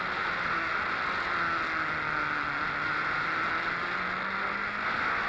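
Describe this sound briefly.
Wolf GB08 Honda sports prototype at speed, recorded on board: its engine rises and falls in pitch through the corners and gear changes, under a steady loud rush of wind and road noise.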